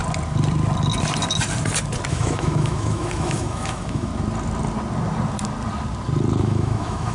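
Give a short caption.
A domestic cat purring close to the microphone, in low pulses that swell and fade, with scattered clicks and brushing noises as its face and fur rub against the camera.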